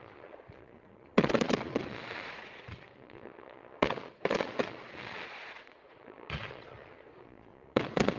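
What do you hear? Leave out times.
Consumer firework batteries (cakes) firing.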